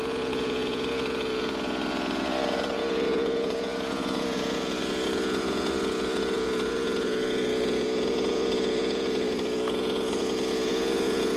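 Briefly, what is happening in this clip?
HPI Baja 5SC RC truck's big-bore two-stroke gasoline engine running steadily at a near-constant speed, exhausting through a silenced side-exit pipe.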